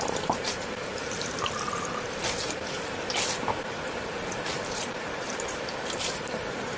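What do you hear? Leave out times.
Cleaning liquid poured from a plastic bottle into a measuring cup and tipped into a tub of water, with many scattered sharp drips and small pops.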